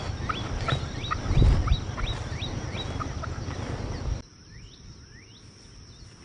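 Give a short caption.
Footsteps pushing through leafy ground cover, with uneven thumps and rustling.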